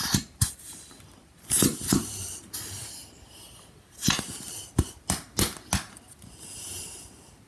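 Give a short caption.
Sticky slime being squeezed and pulled from a plastic tub with the fingers, giving irregular sharp pops and clicks with softer squishy hiss between them.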